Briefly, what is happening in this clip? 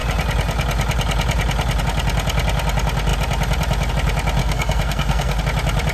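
Farm tractor's diesel engine running loud and steady.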